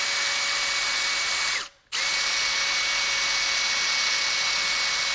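Cordless drill boring a hole into an exhaust header collector for an O2 sensor bung. The motor runs at a steady speed for about two seconds, stops briefly, then starts again and runs on steadily.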